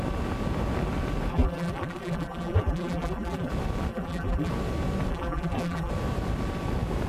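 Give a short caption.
Model airplane's motor and propeller in flight, a steady whine under heavy wind rush on the microphone.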